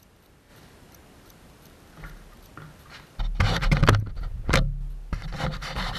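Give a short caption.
A couple of light taps.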